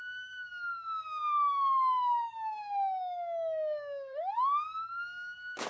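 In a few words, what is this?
siren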